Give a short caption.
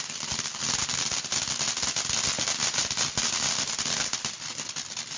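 Ground fountain firework spraying sparks: a steady high hiss with dense crackling pops all through.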